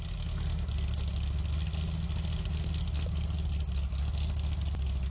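Chevrolet Corvette C6 Z06's 7.0-litre LS7 V8 running steadily at idle through aftermarket long-tube headers, an off-road X-pipe and the stock exhaust with its baffles in place. It is a loud, deep exhaust note that fades in at the start.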